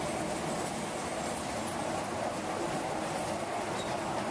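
Children's miniature ride train rolling past on its small rail track, its wheels and open cars making a steady rolling noise.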